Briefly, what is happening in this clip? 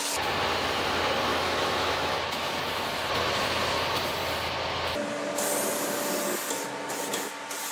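Pneumatic spray gun hissing steadily as it sprays primer onto alloy wheels, in several spells whose sound changes abruptly from one to the next.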